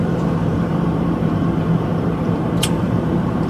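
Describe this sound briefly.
Steady low mechanical hum inside a truck cab, with one constant low tone.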